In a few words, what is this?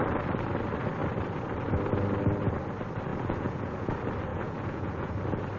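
film soundtrack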